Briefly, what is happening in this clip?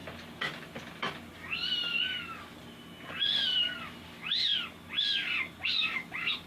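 A baby squealing in a run of high-pitched, arching cries.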